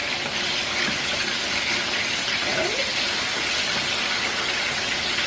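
Seasoned bone-in, skin-on chicken thighs sizzling skin-side down in a hot skillet as more pieces are laid in: a steady hiss.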